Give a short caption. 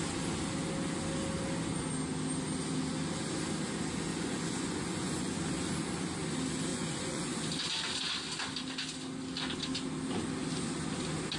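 Hidromek HMK300LC-3 crawler excavator's diesel engine running steadily.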